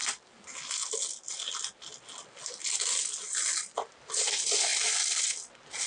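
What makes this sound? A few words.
plastic film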